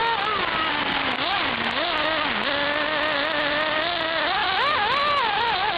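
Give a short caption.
1/10-scale RC car's nitro engine running hard, recorded on board, its whine rising and falling with the throttle over a steady rushing noise.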